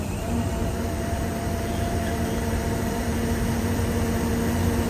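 Bus engine running under way, heard from inside the front of the cabin: a deep rumble with a steady drone over it, its pitch dipping just at the start and then holding level.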